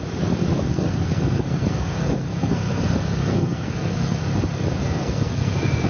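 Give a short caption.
Motorcycle engine running steadily while riding along a road, with a constant rush of wind and road noise over it.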